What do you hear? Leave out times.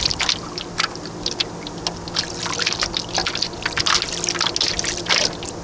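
Water slapping and splashing against the hull of a small Snark sailboat under way, in many quick, irregular splashes over a low rumble.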